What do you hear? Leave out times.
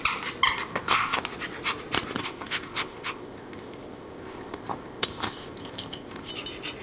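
Small Pomeranian dog whimpering and giving short yips, among many short sharp clicks and taps.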